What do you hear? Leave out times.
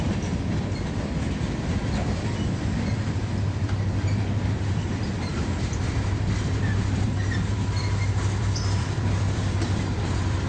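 Freight train rolling past close by: steady rolling rumble and clatter of railcar wheels on the rails, with occasional short high wheel squeaks.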